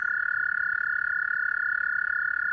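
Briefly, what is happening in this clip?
A toad trilling.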